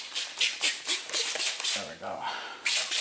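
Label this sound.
trigger sprayer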